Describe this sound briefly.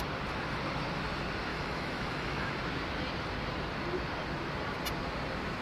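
Boeing 787-9 jet engines running, a steady low rumble.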